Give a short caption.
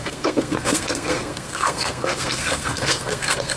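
A person eating close to the microphone: a quick, irregular run of small crisp crunches and wet chewing clicks as fresh green leaves and noodles are chewed.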